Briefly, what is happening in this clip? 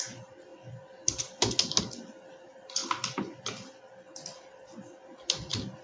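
Computer keyboard typing in short runs of keystrokes with pauses between them, over a faint steady hum.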